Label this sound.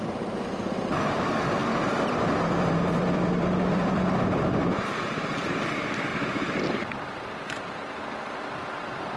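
engine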